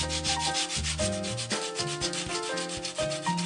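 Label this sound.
sanding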